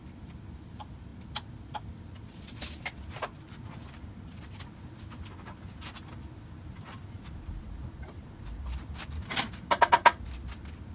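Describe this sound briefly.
Scattered clicks, taps and short rattling runs.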